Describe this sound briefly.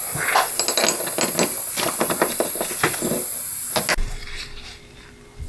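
Small metal watch parts and a stainless steel mesh cleaning basket clinking and rattling as gloved fingers handle them, in many quick light clicks.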